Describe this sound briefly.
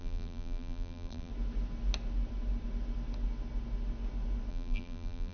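Multimeter beeping as its probes are checked against the image lines of an iPhone 6S logic board for shorts.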